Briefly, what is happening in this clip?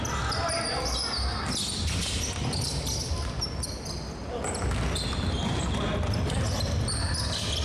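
Basketball game on a hardwood court in a large gym: the ball being dribbled and bounced, with sneakers squeaking as players run and cut.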